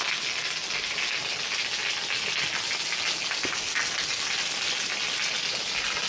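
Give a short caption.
Thin waterfall trickling down a sandstone rock face and splashing onto the stones below, with drops falling from the overhang: a steady, splashy patter.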